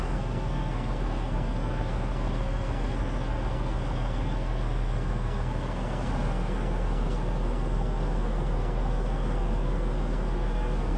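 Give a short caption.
1997 International F-8200 truck tractor's diesel engine idling steadily, heard from inside the cab.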